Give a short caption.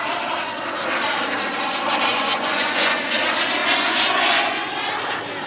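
JetCat P-220RXi turbine of a large-scale Fiat G91 model jet in flight, passing over.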